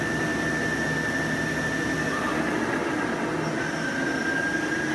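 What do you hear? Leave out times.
Dainichi BX45 CNC lathe running a demo cycle: a steady high whine over a low hum.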